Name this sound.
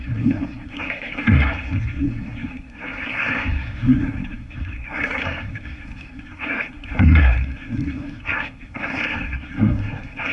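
canoe paddle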